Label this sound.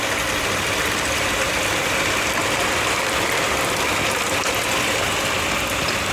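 rain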